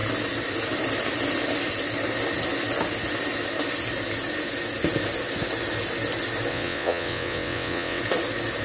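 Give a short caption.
Strips of marinated veal deep-frying in a deep pan of hot oil: a steady sizzle and bubbling, with a few faint ticks.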